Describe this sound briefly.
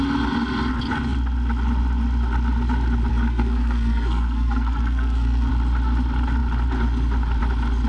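Steady wind and road noise with a car engine running, picked up by a camera on the hood of a car driving at road speed.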